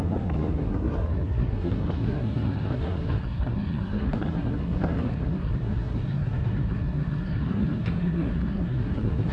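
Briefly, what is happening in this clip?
ATV engine running steadily as the quad rides along a dirt trail.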